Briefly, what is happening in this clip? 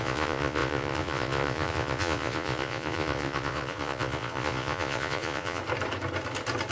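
Sentro 48-needle plastic knitting machine being hand-cranked round, its needles clicking and rattling in a fast steady stream as it knits rows of waste yarn in the round.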